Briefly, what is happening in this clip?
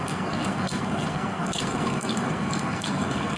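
A person eating rice and mutton kosha with her fingers, chewing with many short, sharp clicks and smacks at irregular intervals.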